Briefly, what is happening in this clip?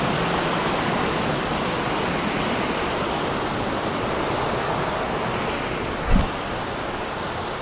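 Steady rush of running water from a mountain stream or spring.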